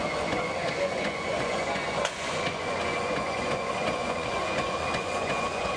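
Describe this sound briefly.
Treadmill running under a jogger.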